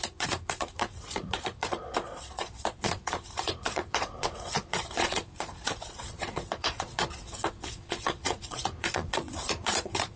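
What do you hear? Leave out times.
A deck of spirit-animal oracle cards being shuffled by hand.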